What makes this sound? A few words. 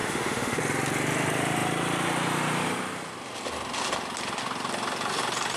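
vehicle engine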